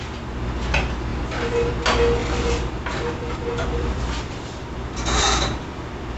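Wooden spoon stirring sliced almonds as they toast in a skillet: light scraping and a few scattered taps, with one louder scrape near the end.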